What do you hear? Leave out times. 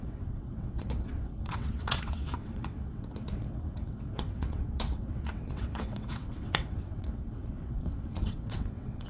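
Irregular light clicks and paper rustling from handling small plastic storage jars in a case and peeling sticker labels off a sheet onto their lids, over a steady low hum.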